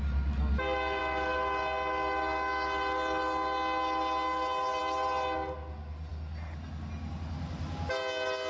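Union Pacific SD70M diesel locomotive's multi-chime air horn blowing one long blast of about five seconds, then a short blast of about a second near the end, over the low rumble of the locomotive passing.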